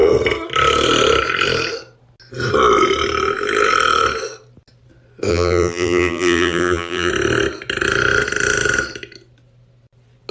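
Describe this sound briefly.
A man burping into the phone.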